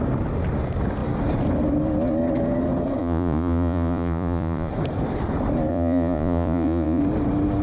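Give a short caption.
Dirt bike engine under way on a dirt trail, its revs rising and falling again and again as the rider rides through the gears, over steady wind rush.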